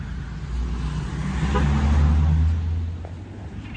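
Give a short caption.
A cat meowing briefly, a short call that falls in pitch, over steady street traffic.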